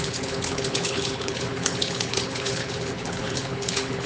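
Plastic-foil chip packets crinkling as they are handled and pulled open by hand: a dense run of small crackles over a steady low hum.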